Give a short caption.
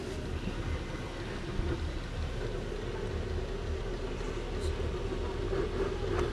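Steady low rumbling noise.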